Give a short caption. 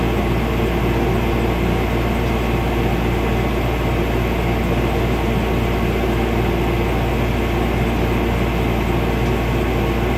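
Steady indoor machine hum with several steady low tones and a light hiss, unchanging throughout.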